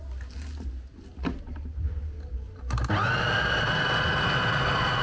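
Food processor mixing a batter: after a pause broken by one sharp knock, its motor is switched back on about halfway through and runs steadily with a high whine.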